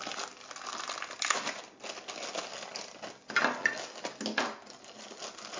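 Plastic bubble-wrap packaging crinkling and rustling in the hands as small toy furniture pieces are unwrapped, with a few louder crackles along the way.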